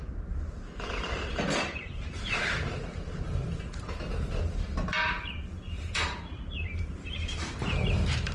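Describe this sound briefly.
Irregular clunks, clicks and scrapes of a steel lower control arm and ratchet strap being worked by hand into the frame brackets, with a few sharper metal knocks.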